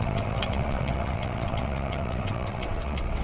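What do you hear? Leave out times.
A semi truck's engine running steadily at cruising speed, heard from inside the cab, with a fast, even pulsing and road noise underneath.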